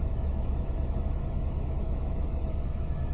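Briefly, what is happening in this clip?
Helicopter engine and rotor noise heard from inside the cabin in flight: a steady low rumble with a faint, even whine over it.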